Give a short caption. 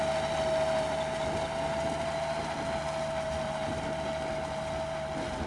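Kubota L5018VN tractor's diesel engine working under load while its rear rotary tiller churns the soil, with a steady whine over the engine.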